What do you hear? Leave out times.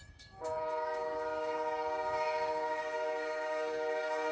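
Diesel locomotive air horn sounding for a level crossing as a freight train approaches: a long blast, a pause.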